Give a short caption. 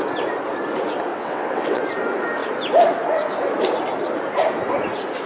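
Outdoor ambience: a dog barking on and off, about half a dozen times, with small birds chirping in short high chirps over a steady background hiss.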